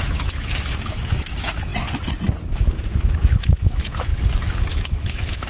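Water hyacinth leaves and stems rustling and water sloshing as the plants are pulled and pushed about by hand in shallow water, in many short irregular crackles and splashes.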